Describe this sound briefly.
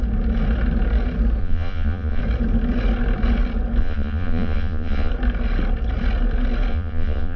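Steady loud rumble of road and traffic noise with wind on the microphone, heard from a bicycle riding through city streets.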